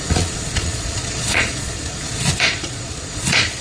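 Three sharp clicks or taps about a second apart, with a couple of fainter ticks before them, from hands working at something on a kitchen counter.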